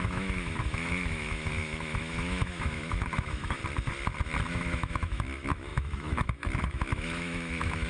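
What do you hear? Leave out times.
Dirt bike engine riding through snow, its pitch rising and falling again and again as the throttle is opened and eased off, with a steady rushing noise underneath.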